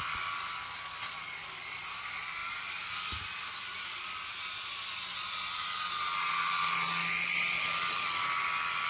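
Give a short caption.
Jouef model train locomotive running laps on its track, its freshly serviced small electric motor and gears whirring with a light rattle of wheels on the rails.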